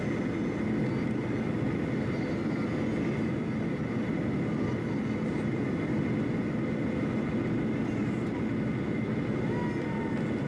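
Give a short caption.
Steady cabin noise of a Boeing 737-800 on final approach, heard from a seat over the wing: its CFM56-7B engines running with the rush of airflow. It is a loud, even rumble with a few faint steady tones above it.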